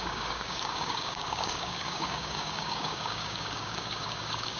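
Steady rush of flowing stream water, with one sharp click about one and a half seconds in.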